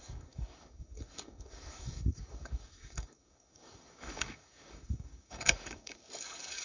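Handling noise: a camouflage jacket's fabric rubbing and bumping against the camera's microphone, with scattered irregular clicks and low knocks and one sharp click near six seconds, then a rustling hiss near the end.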